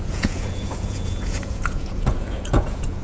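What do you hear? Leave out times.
Close-up eating sounds: a person chewing and smacking rice mixed with curd, sucking food off her fingers, with many short wet clicks and smacks, and fingers scraping a steel plate.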